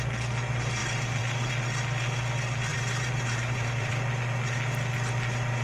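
Lathe of a Shoptask lathe-mill combo running steadily with a constant low motor hum, while a small bronze packing gland is parted off from bar stock.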